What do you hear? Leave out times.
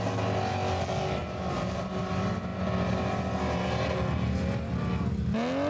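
Off-road SUV engines revving hard at full throttle as they charge up a sand dune, pushed to the rev limiter. Several engines overlap.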